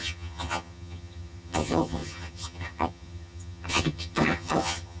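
Pages of an album lyrics booklet being turned and handled: a few separate short papery rustles and taps, two of them close together near the end.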